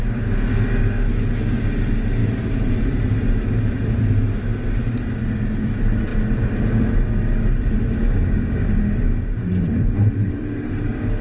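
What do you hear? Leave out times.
2013 Scion FR-S's flat-four engine running hard at track speed, heard from inside the cabin.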